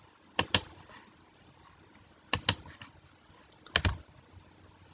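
Computer mouse clicks: three quick pairs of sharp clicks, each pair a press and release, a second and a half to two seconds apart, over faint room hiss.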